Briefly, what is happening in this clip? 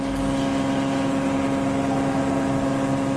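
Cessna 185 floatplane's six-cylinder engine and propeller running at takeoff power, a loud, steady drone with a strong low hum, during the takeoff run on the water.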